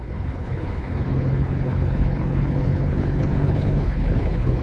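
Diesel engine of a Mercedes-Benz O500 RSD double-decker coach running as the coach drives in. Its steady low hum grows louder over the first second or so, then holds.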